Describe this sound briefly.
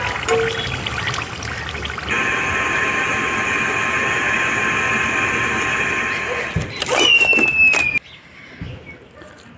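Hot oil bubbling and sizzling around potato parathas deep-frying in a wok, with sharp clicks as a metal slotted spoon knocks against the pan and turns them.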